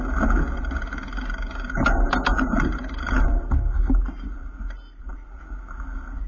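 Low rumble of wind and handling noise on a bicycle-mounted camera's microphone, with several sharp clicks and knocks right at the start and again about two to three and a half seconds in. It eases off in the second half.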